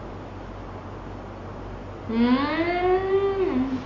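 A woman's long, appreciative 'mmm' as she tastes from a spoon, starting about two seconds in. Her hum rises in pitch, holds and drops at the end, after a steady low room hum.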